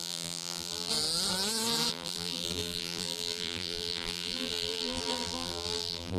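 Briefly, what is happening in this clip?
Small two-stroke engines of large-scale petrol RC buggies revving hard and backing off as they race on dirt, their pitch climbing and falling over and over, with two engines heard at once at times.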